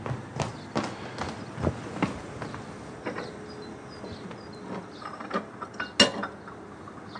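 Light, scattered clicks and knocks of objects being handled and set down, with one sharper click about six seconds in.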